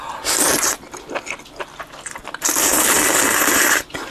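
A person slurping cold buckwheat naengmyeon noodles: a short slurp about half a second in, then a long, loud slurp lasting over a second.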